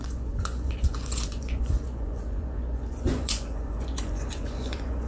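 Shiba Inu gnawing a large meat-wrapped bone treat: scattered soft crunches and tooth clicks, with one sharper crack about three and a half seconds in, over a steady low hum.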